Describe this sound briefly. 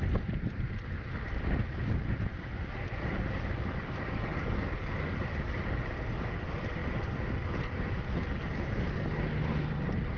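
Wind rushing over an action camera's microphone on a moving mountain bike: a loud, steady rush that runs unbroken.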